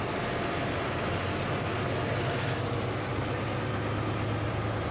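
Diesel engine of an HGV tractor unit running steadily at low speed, heard from inside the cab, with a constant low hum.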